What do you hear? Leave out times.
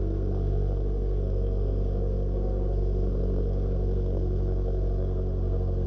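Fiat 500 Abarth's 1.4-litre turbocharged four-cylinder idling steadily through a catless downpipe and a Ragazzon cat-back exhaust with twin mufflers, heard from inside the cabin.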